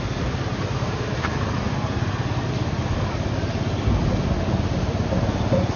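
Steady rumbling outdoor background noise with a strong low-end hum, without distinct calls or impacts.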